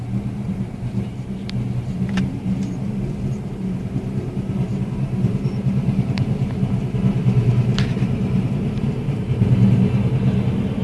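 WDG-3A diesel locomotive's 16-cylinder ALCO engine running with a steady low hum that grows louder as the train approaches. A few sharp clicks are scattered through the first two-thirds, and a hiss builds near the end.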